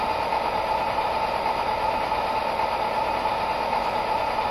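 SoundTraxx Econami sound decoder in an HO-scale SD40-2 model locomotive playing a diesel engine sound through its small speaker, running steadily as it is stepped down through the throttle notches toward idle.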